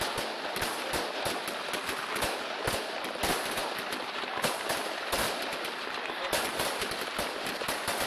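Aerial fireworks in a dense barrage: rapid, continuous crackling from crackling stars bursting overhead, with heavier bangs mixed in.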